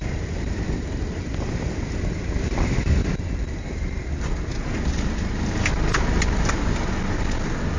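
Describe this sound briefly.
Steady rush of wind and rumble as a light plane, its engine dead, glides in and touches down on a road.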